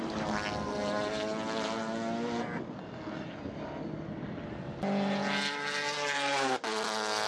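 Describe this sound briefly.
Race car engines of a V8 Holden Commodore and a Mazda RX-7 running hard around a circuit. Their pitch climbs through the gears and drops back at each shift, over and over, and the sound swells and eases as the cars pass and move away.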